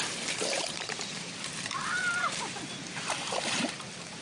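Footsteps wading through shallow, muddy water: a few sloshing splashes in the first second, then fainter, scattered ones.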